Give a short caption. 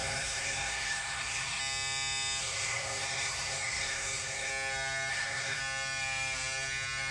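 Corded electric hair clipper running with a steady buzz as it is run over a short buzz cut to shave the head down.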